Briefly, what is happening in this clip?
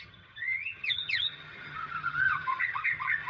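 A young white-rumped shama, just moulted out of its speckled juvenile plumage, singing in bursts of rapid, varied whistled phrases with pauses between them.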